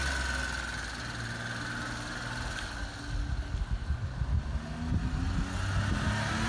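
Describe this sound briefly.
Suzuki Carry kei truck driving past.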